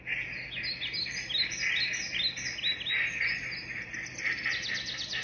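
Small birds chirping in quick runs of short, falling notes, which speed up into a rapid trill about four seconds in.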